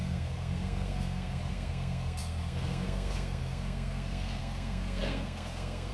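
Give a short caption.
C6 Corvette's V8 idling steadily.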